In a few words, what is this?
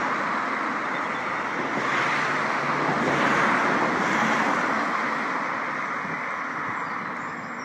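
vehicle noise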